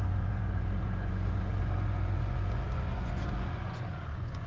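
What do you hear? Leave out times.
A golf cart's engine running under load, its pitch rising and falling repeatedly as the cart drives through fresh snow, with scattered clicks and rattles.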